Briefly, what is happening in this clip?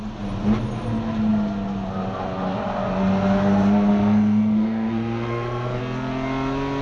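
BMW E46 race car's engine at track speed, heard from inside the cockpit: the revs climb and fall through the gears, with sharp jumps in pitch at about three gear changes.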